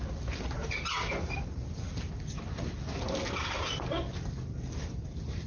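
Classroom room tone: a steady low hum with a few brief faint noises, one about a second in and another between three and four seconds.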